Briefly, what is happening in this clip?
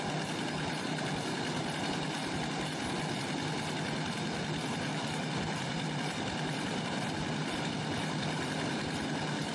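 Chewing gum packaging machine running: a steady, continuous mechanical noise with a constant high hum, even in level throughout.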